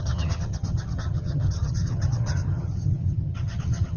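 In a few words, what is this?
marker pen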